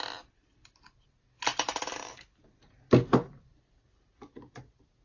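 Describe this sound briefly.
Eneloop AA batteries clicking and rattling as they are pulled out of and dropped into the battery compartment of a Sea & Sea YSD2 underwater strobe.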